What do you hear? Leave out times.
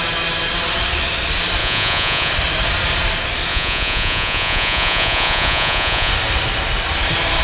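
Distant chainsaw running, heard faintly as a thin engine drone whose pitch wavers, over a low rumble.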